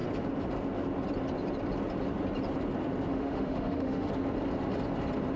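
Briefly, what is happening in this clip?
Semi-truck engine and tyre noise heard inside the cab while driving on a snow-covered road: a steady drone with a constant hum running through it.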